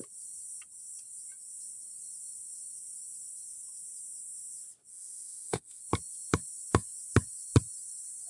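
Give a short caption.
Steady high-pitched drone of insects.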